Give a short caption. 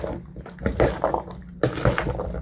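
Metal spoon stirring diced raw fish, cucumber, tomato and onion in a plastic bowl: irregular clicks and scrapes of the spoon against the bowl, with the wet crunch of the chopped pieces turning over.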